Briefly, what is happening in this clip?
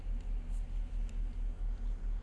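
Vehicle engine idling, heard from inside the cabin.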